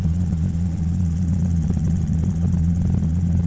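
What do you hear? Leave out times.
Robinson R22 helicopter in cruise flight, heard from inside the cockpit: a steady, loud drone of its piston engine and rotors with a low hum, unchanging throughout.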